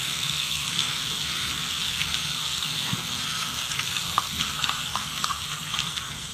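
Freshly cleaned Abu 6500 baitcasting reel's spool spinning freely with its magnetic brakes wound off, a soft steady whir that slowly fades as it runs down. The smooth running shows the cleaned reel spinning freely, "purring like a pussycat". A few faint ticks come about four to five seconds in.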